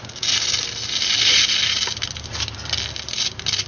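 High-voltage arc from a ZVS-driven flyback transformer, hissing and crackling as galvanized wire held in it burns with sparks, over a steady low hum.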